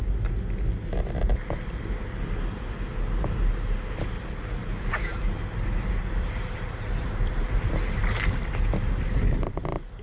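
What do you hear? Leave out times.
Wind buffeting the microphone.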